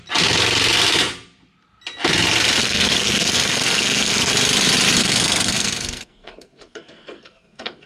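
A power tool running on a bumper bolt in two bursts, a short one and then a steady one of about four seconds; the bolt seems to be stripped.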